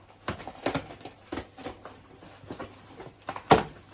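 Cardboard box flaps and plastic packaging being handled during unboxing: a run of short rustles and crinkles, with one sharp, louder crackle near the end.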